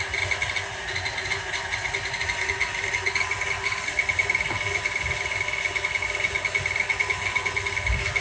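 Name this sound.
stand mixer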